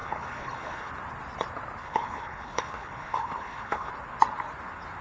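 Pickleball paddles striking the ball: about six sharp pocks at irregular intervals over a steady background hiss, the loudest about four and a half seconds in.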